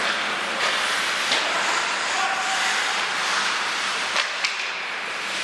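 Ice hockey play: a steady hiss of skates on the ice, with several sharp clacks of sticks and puck as players skate in around the net.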